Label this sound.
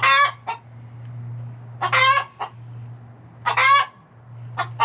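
chicken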